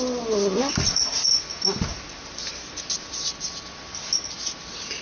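Agitated cat's drawn-out yowl, rising then falling in pitch and ending about a second in. It is followed by two dull thumps and light scattered clicks.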